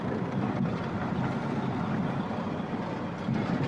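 A vehicle driving slowly, heard from inside the cabin: a steady low engine and tyre rumble as it pulls up over a snowbank to park.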